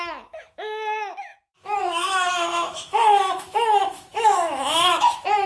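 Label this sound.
baby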